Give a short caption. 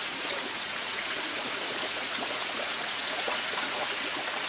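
Chicken deep-frying in a vat of hot oil: a steady hiss of fierce bubbling.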